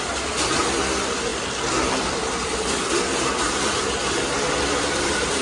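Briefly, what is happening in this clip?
Motorcycle engine running as the bike circles the vertical wooden wall of a Wall of Death.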